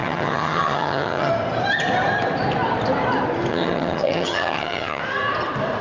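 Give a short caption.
Basketball being dribbled and bounced on a hardwood gym floor during play, with short high squeaks from sneakers, under a steady hubbub of voices from players and spectators in a large, echoing gym hall.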